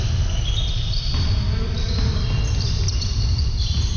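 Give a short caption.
Basketball game sounds in a gym: the ball being dribbled and sneakers squeaking on the court floor in many short high squeaks, echoing in the hall over a steady low rumble.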